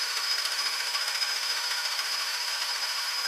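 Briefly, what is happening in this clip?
Slitting saw on a milling machine cutting a slot through a steel bar: a steady, high-pitched whine of the cut.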